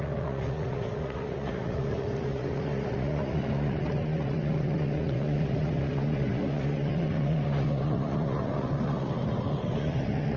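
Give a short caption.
A heavy truck's diesel engine running at low, steady revs as it slowly pulls a fifth-wheel RV and a trailing tote dolly.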